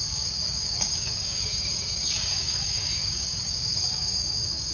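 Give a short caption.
Steady chorus of forest insects shrilling in two high, even tones, over a low steady rumble.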